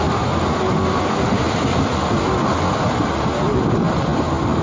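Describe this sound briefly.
Engine of a wooden fishing boat running steadily as it motors through the water, mixed with the rush of its bow wave.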